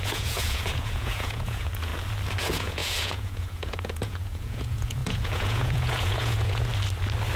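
Pitching a small tent: tent fabric rustling, footsteps and shuffling on grass and leaf litter, and scattered sharp clicks and taps as the shock-corded tent pole is handled and fitted, the loudest click about five seconds in. A steady low rumble runs underneath.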